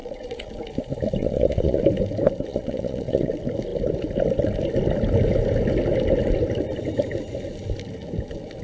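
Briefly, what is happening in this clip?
Muffled water noise heard underwater through a dive camera's waterproof housing, with the bubbling of a scuba diver's exhaled air.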